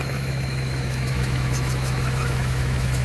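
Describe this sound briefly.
Heavy diesel engine running steadily at a low, even drone.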